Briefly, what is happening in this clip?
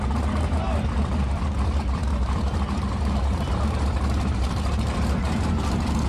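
Drag race car engine running loudly and steadily.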